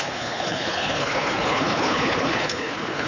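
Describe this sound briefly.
Oxy-fuel gas torch flame burning with a steady rushing hiss as it heats a rusted nut to break it free. It opens with a brief, loud burst of high hissing gas.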